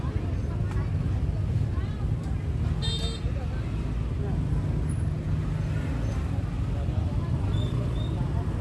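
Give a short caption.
Busy street-market ambience: motor scooters running and passing close by over a steady low rumble.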